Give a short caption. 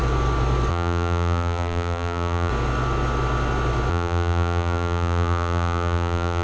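Room air conditioner running steadily: a constant low hum and airy noise with a faint high whine over it.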